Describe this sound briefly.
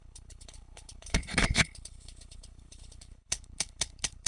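Paintball markers firing.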